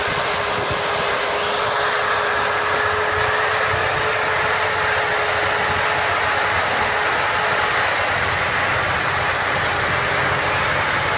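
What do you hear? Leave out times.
Diesel engines of a Cat bulldozer pushing a logging truck, running under load.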